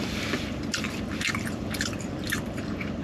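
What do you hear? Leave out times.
Close-miked chewing of a mouthful of burrito: moist mouth clicks and smacks, with a few sharper clicks now and then.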